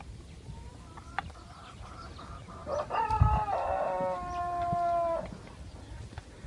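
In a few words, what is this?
chicken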